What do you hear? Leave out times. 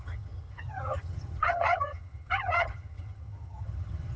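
Small dogs giving short, high yips and whines, about seven separate calls, several bending upward in pitch, with a steady low rumble underneath.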